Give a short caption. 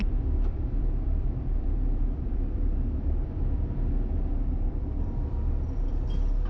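Steel lifting chains, hooks and shackles clinking and rattling as they are unhooked from a crane hook, over a steady engine hum.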